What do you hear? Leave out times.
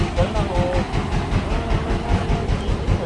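A small engine running with a steady, rapid chugging throb.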